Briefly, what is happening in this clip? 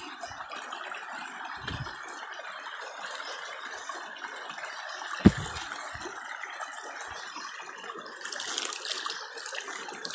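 Shallow stream water rushing and trickling over rocks, a steady rush.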